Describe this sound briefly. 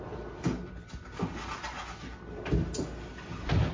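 Kitchen cabinet sounds while a box of aluminum foil is fetched: a few knocks and a short rustle.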